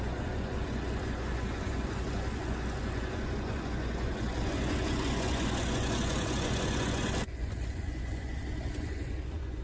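Farm tractor engine running steadily at idle, with a broad hiss over it that drops out sharply about three-quarters of the way through.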